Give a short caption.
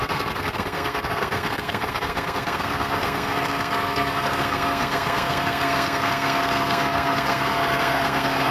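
Stingray 185 LS bowrider under way, its MerCruiser 3.0L four-cylinder engine running at a steady hum over a constant rushing noise.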